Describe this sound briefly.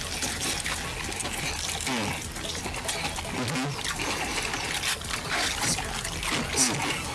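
Wet, squelching chewing and slurping of a man eating a sauce-covered sandwich with his mouth open, as a continuous run of moist mouth clicks and smacks.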